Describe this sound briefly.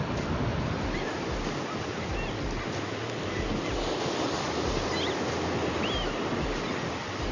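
Ocean surf washing in over a sandy beach, with waves breaking on a rocky reef beyond, and wind buffeting the microphone in low rumbles.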